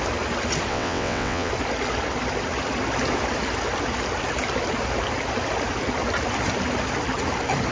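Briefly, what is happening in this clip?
Shallow creek water rushing steadily over rocks and through a sluice box, with a few sharp clicks from a shovel digging gravel in the streambed.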